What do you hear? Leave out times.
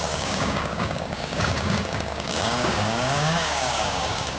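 Garbage truck's diesel engine idling.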